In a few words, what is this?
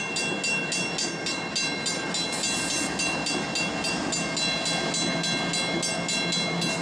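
crossing bell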